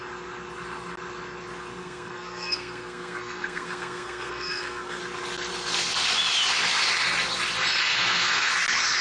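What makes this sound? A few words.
pressure washer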